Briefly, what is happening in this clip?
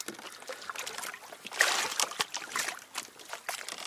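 Kayak on the water, with water slapping against the hull in irregular splashes.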